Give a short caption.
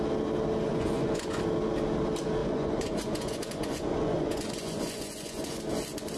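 Welding on the rusted catalytic converter's O2 sensor bung: an irregular crackle of sharp clicks over a steady hiss, meant to seal a pinhole air leak that was throwing off the wideband O2 reading.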